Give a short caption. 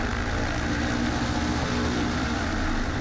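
Cessna 140A's air-cooled flat-four piston engine and propeller running steadily with a loud, even drone.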